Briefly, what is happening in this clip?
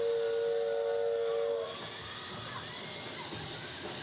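Small train-themed roller coaster running on its track, a steady rumble with a high whine that fades away.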